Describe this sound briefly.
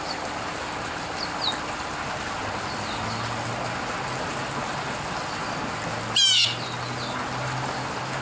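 Outdoor birds: scattered short, high chirps over a steady background hiss.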